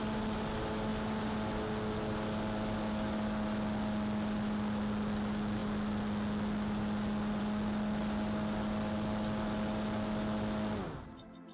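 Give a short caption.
Electric motor and propeller of a Multiplex Solius RC motor glider under power, picked up by a camera on the wing with rushing air.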